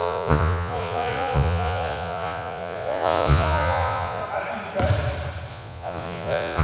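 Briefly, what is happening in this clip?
A basketball bouncing repeatedly on the court during half-court play, with players' voices calling out in the background.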